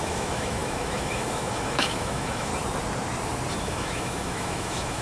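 Golden retriever puppy digging in dry sandy dirt, its paws scraping soil in a steady scratchy hiss, with a single sharp click about one and a half seconds in.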